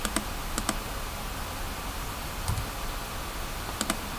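A few faint, isolated computer mouse clicks over near silence, as symbols are picked and placed in a schematic editor.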